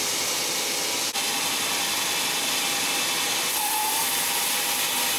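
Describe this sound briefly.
Sawmill band saw ripping lengthwise through a thick timber beam: a steady, continuous sawing noise of the blade in the cut.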